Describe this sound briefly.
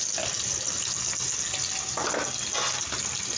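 Onions and ground spices sizzling in hot oil in a pan: a steady frying hiss.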